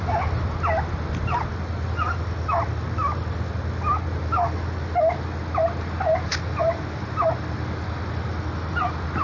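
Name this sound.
dog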